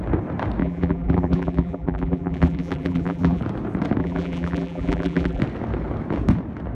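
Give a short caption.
Fireworks going off across a city: a dense, unbroken barrage of many overlapping bangs and crackles over a low rumble, with a few louder bangs standing out.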